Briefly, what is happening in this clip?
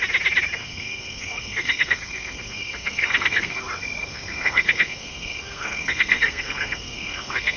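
Frogs calling in a night chorus.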